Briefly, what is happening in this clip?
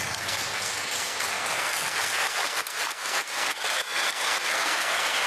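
Audience applauding steadily.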